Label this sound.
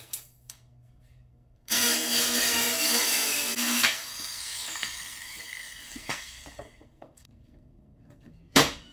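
power saw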